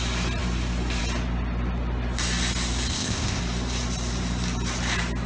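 Stick (arc) welder crackling and hissing as a flux-coated rod welds the axle tubes to the center section of a Ford 8.8 rear axle housing. The arc drops out about a second in and strikes again about a second later.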